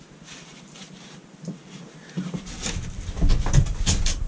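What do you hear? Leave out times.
A large 7/16-inch OSB sheet being handled and lifted into place against a van ceiling: scraping and knocking of the board.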